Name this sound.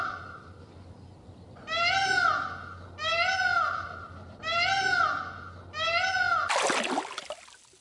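peafowl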